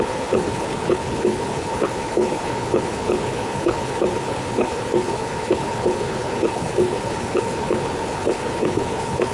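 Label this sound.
ticking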